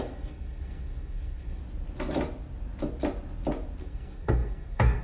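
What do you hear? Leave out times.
Keys of a MIDI keyboard controller clacking as it is played, heard only as the keys' own mechanical knocks since the notes go to headphones. The knocks come unevenly, some loud, sometimes several close together.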